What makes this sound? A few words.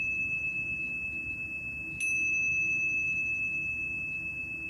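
tingsha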